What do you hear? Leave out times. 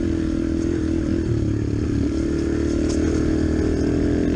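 Dirt bike engine running under load, its pitch rising and falling again and again with throttle and gear changes, heard from on the bike itself.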